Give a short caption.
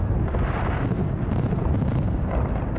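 Aerial fireworks going off in a rapid, continuous barrage of bangs and crackling bursts.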